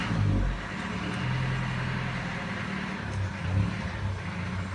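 A motor vehicle's engine running, a low steady hum that is loudest in the first second and then settles a little quieter.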